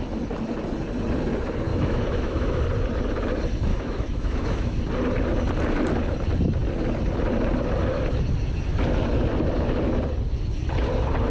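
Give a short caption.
Downhill mountain bike ride heard from a chest-mounted action camera: wind rushing over the microphone together with knobby tyres running over a dirt trail and the Canyon Torque full-suspension bike rattling. The noise is loud and continuous, with short drops now and then.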